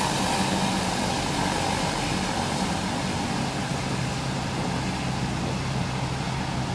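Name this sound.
engine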